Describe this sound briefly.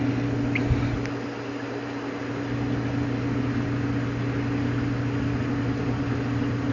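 Steady low electric machine hum that holds the same pitch throughout. It gets louder.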